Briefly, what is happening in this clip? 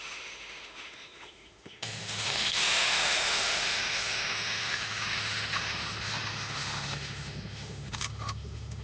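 Water splashing and sloshing in a steel bowl as raw fish pieces are washed by hand, with knocks against the metal.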